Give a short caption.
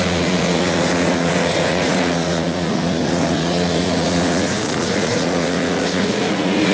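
A pack of Yamaha Jupiter underbone race motorcycles, small four-stroke single-cylinder engines, passing at high revs through a corner. Several engines are heard at once, their pitches rising and falling as the riders brake, shift and accelerate away, the sound swelling with each passing group.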